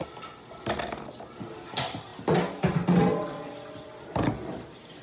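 Makeup palette and containers being handled and opened: about five sharp clicks and knocks at uneven intervals.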